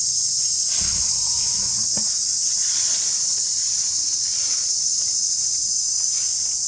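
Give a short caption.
Steady, high-pitched insect chorus, with scattered light rustles and clicks of dry leaves as monkeys shift about on the leaf litter.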